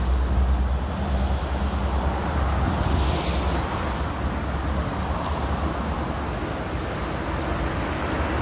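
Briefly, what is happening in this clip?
Kaaimans River in flood rushing through its estuary.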